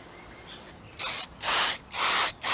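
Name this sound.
spray paint can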